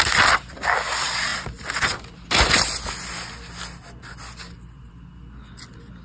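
Spiral notebook page being flipped over: paper rustling and scraping in several short bursts, with a sharp knock about two and a half seconds in, then quiet.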